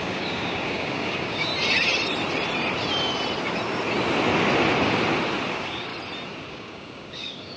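Rushing, surf-like noise that swells about halfway through and then slowly fades out, with a few short bird calls scattered over it.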